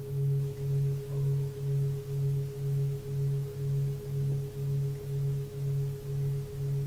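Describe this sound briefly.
A 27.5 cm Lingam singing bowl ringing and slowly dying away.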